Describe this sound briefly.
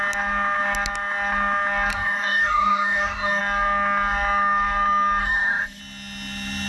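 Five-axis CNC machining centre milling a metal workpiece: a steady high whine of the spindle and cutter, several tones at once, over a lower hum that pulses regularly, with scattered sharp ticks of flying chips.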